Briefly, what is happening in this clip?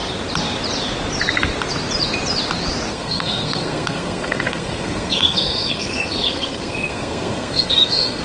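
Woodland birds singing.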